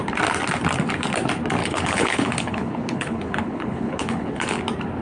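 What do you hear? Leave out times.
Crinkly metallised plastic snack packets being handled and squeezed, crackling and rustling in repeated bursts.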